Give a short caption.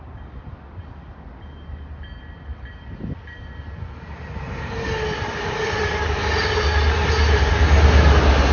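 Northstar commuter train passing at speed.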